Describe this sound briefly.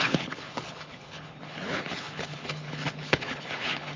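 Nylon compression sack being cinched down: straps pulled through their buckles and fabric rustling and crinkling.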